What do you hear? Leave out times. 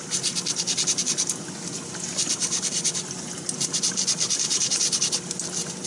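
Yuzu rind being grated: repeated rasping strokes of the peel against a grater, in short irregular runs with brief pauses.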